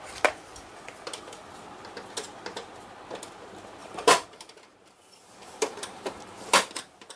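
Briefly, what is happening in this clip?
Plastic clicks and knocks of an HP LaserJet 1020 Plus printer's side cover and its latches being pried loose with a small tool. There are a handful of sharp clicks.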